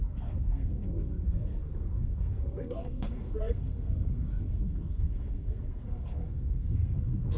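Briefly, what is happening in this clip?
Background voices of people talking over a steady low rumble, with a few faint clicks.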